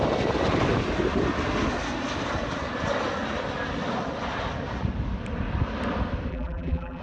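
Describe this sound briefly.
Jet airliner with two rear-mounted engines taking off at full thrust.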